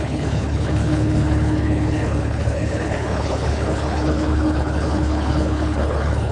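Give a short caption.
Steady low engine drone on an airport apron, from a jet airliner and a small airport tug driving past close by, under a constant rushing noise.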